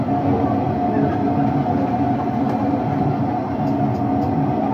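Litti deep-frying in a kadhai of hot oil: a steady sizzle and bubble over a continuous low roar, with a few faint clicks about four seconds in.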